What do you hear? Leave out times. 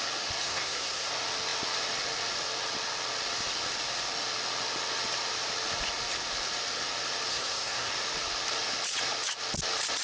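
Shop vacuum running steadily while its hose sucks dirt and critter-nest debris from around an ATV clutch.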